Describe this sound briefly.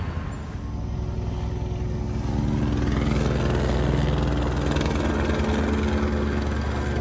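Helicopter overhead.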